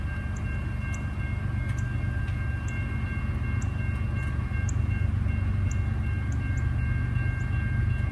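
Low, steady rumble of an approaching freight train's diesel locomotives, growing slowly louder, with faint short high chirps repeating about once a second.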